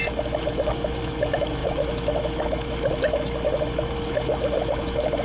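Aquarium water bubbling and trickling steadily, over a steady hum. A short, bright chime rings at the very start.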